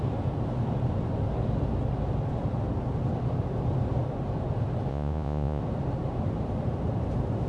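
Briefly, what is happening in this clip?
Steady cabin noise inside a 2024 GMC Sierra 1500 Denali Ultimate pickup cruising at 55 mph, mostly a low rumble, which reads 59.1 decibels on a sound level meter.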